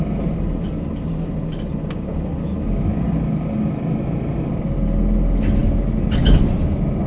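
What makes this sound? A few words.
bus engine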